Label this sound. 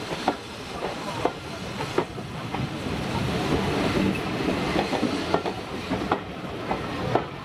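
steam locomotive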